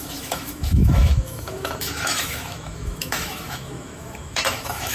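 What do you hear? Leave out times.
Steel ladle stirring thin milky kheer in a steel pot: scattered light clinks and scrapes of metal against the pot's side.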